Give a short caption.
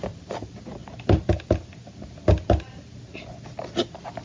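Soft rubbery egg-yolk squeeze toy knocking and thudding against a desktop as it is squashed and rocked by hand. The knocks come in small clusters.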